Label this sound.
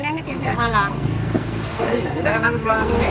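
vehicle engine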